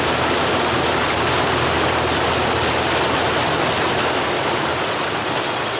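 Waterfall pouring into a river: a steady rush of falling and flowing water that slowly fades.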